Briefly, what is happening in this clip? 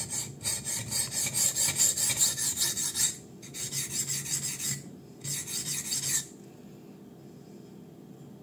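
A 154CM-steel folding-knife blade (Kizer Fighter) scraped back and forth across the coarse side of a DMT Duo Sharp diamond sharpening plate in quick rasping strokes.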